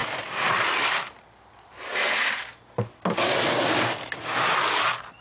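A plastic feed scoop digging into dry layer feed in a plastic barrel and tipping it into a plastic bucket: several rushing, scraping pours with a sharp knock about two and a half seconds in.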